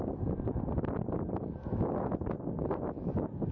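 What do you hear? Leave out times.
Airbus A321 jet airliner on final approach with gear down.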